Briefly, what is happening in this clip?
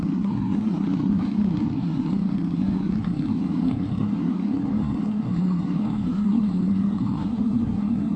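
Briggs & Stratton LO206 single-cylinder four-stroke kart engine running hard at racing revs, heard from on board the kart.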